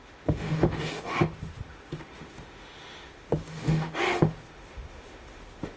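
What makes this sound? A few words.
knife cutting meat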